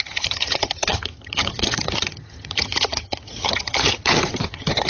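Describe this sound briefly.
A foil Magic.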